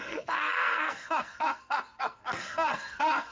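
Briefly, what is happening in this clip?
A man laughing loudly in a long run of quick, rhythmic 'ha-ha' bursts.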